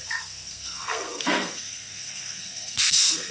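Two sharp clicks about a sixth of a second apart, about two and a half seconds in, followed at once by a short burst of noise. Fainter soft noises come earlier.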